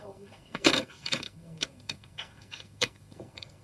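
Light plastic clicks and taps from handling a CD jewel case and disc: about half a dozen short, irregularly spaced ticks, the sharpest about a second in and about three seconds in.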